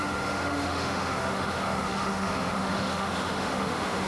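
Comeng electric multiple unit running slowly at a station platform, a steady electrical and mechanical hum. A short hiss is heard near the end.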